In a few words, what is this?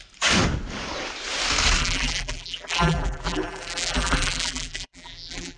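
scraping and clinking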